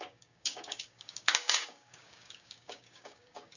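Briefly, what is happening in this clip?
Metal flying clamps and racket strings being handled on a racket stringing machine.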